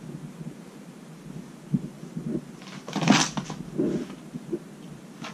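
A kitten's paws scampering on tatami mats, with a few soft thumps and one louder rustling scuffle a little before three and a half seconds in as it pounces on a cat teaser toy.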